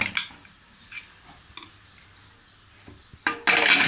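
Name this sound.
pressure cooker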